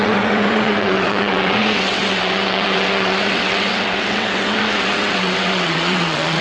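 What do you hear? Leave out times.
Pro stock pulling tractor's turbocharged diesel engine running at full power under the load of the sled.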